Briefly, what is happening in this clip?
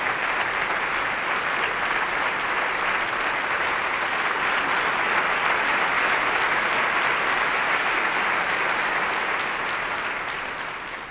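Opera-house audience applauding steadily, greeting the conductor at the podium.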